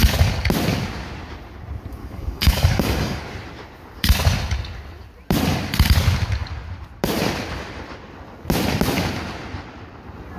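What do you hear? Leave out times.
Aerial firework shells bursting overhead.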